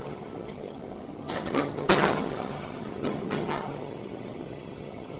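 A few metallic knocks and clatters from handling tools against a loose aluminium wing skin, the loudest about one and a half seconds in.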